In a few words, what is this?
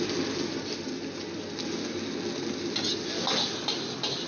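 wok stir-frying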